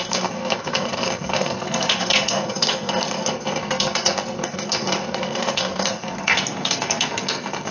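Cat lapping at a thin stream of running tap water: quick, irregular wet clicks of the tongue over the steady trickle from the faucet.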